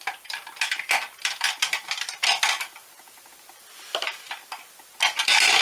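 Small plastic cosmetic containers and tubes clicking and rattling as they are sorted through and handled, with a louder clatter near the end.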